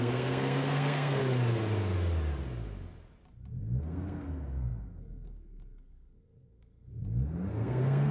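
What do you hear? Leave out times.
Suzuki Jimny Sierra (JB43W) 1.3-litre four-cylinder engine breathing through a Monster Sport Type Sp-X aftermarket muffler.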